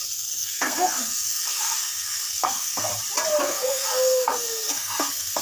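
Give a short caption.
Spice-and-tomato masala sizzling in hot oil in a metal pan while it is stirred, the spatula clicking and scraping against the pan every so often. The masala is being roasted (bhuna) in the oil.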